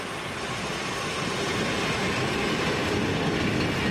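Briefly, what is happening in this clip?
A long passenger train rolling past close by as it gathers speed, with the steady rumble and clickety-clack of locomotive and coach wheels on the rails.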